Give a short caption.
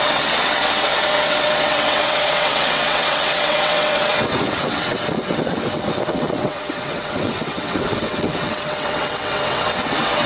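Leadermac LMC 423C four-sided planer/moulder running, its cutter-spindle motors and feed giving a steady whine and hum.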